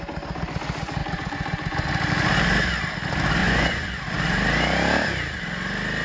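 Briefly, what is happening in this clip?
Yamaha Drag Star 400's air-cooled V-twin, breathing through aftermarket slash-cut mufflers, idling and being revved.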